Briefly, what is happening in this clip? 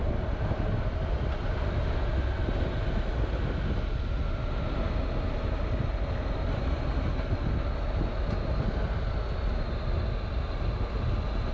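Honda NC700X motorcycle's parallel-twin engine running at a steady road speed, heard on board together with wind noise over the camera microphone.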